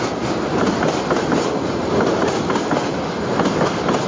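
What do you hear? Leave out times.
Freight train of tank wagons rolling past, steel wheels clattering over rail joints in a dense, steady run of clicks over a continuous rumble.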